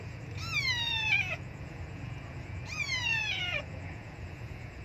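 A young tabby kitten meowing twice, each a long high cry that falls in pitch, about two seconds apart: an abandoned kitten crying for food.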